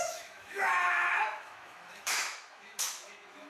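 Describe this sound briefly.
Excited shouts and laughter from a man and a boy.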